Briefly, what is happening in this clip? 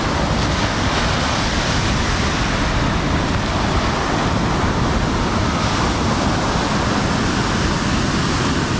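Big Indian Ocean surf breaking on a sandy beach: a continuous loud wash of waves, with wind on the microphone.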